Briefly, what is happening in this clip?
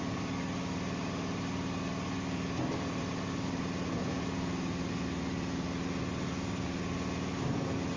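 An engine idling steadily with an even hum, and a few light knocks of empty plastic water jugs being handled.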